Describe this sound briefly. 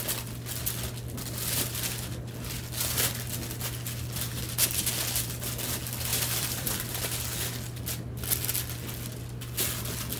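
Parchment paper crinkling and rustling in irregular crackles while bread dough is pressed and shaped into a round loaf on it by hand. A steady low hum runs underneath.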